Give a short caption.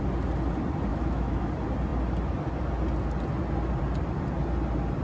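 Steady cabin noise of a Boeing 757-300 in flight: the hum of the jet engines and the rush of air past the fuselage, heard from a passenger seat.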